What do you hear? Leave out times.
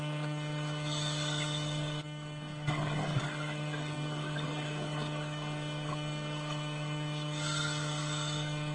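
Steady electrical hum of an underwater video camera in its housing, with a diver's scuba regulator breathing over it.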